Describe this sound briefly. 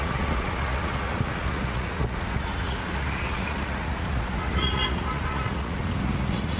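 Busy road traffic: a steady rumble of engines and tyres.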